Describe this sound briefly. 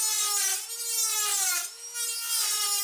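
Dremel rotary tool with a cutting wheel, running at a steady high whine and cutting thin car-body sheet metal.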